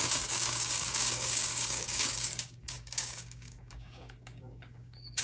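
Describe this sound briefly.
Rune stones stirred and rattled in a cloth drawstring bag.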